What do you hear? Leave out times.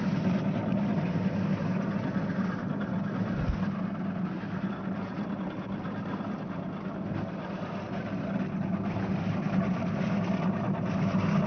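Motor-driven pepper grinder running steadily while fresh red peppers for isot are fed in and chopped, a constant machine hum throughout.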